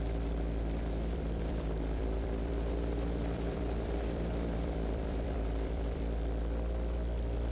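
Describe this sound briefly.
Engine and propeller of a small propeller-driven aircraft, heard loud from a camera mounted on it, with heavy wind rumble on the microphone.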